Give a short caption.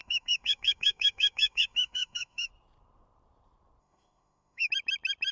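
Adult osprey calling from the nest.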